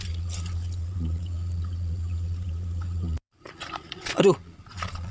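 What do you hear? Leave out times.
Steady low rumble of wind on the microphone.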